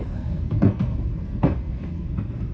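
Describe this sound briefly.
Couch parts knocking and bumping as they are lifted and fitted together.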